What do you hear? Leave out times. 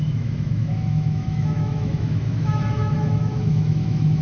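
Double-headed diesel locomotives of a passenger train passing at speed.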